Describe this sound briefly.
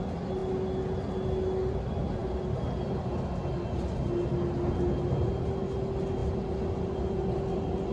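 Airport automated people-mover train running, a steady electric motor whine over a rolling rumble.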